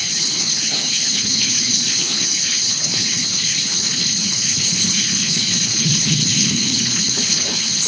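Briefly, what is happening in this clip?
Steady chorus of night insects, a continuous high-pitched trill, with a faint low rumble underneath and a few soft clicks.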